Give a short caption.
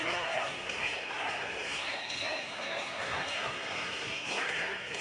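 Live gym sound of a basketball game: a basketball dribbled on a hardwood court, with players and spectators calling out throughout in a large, echoing hall.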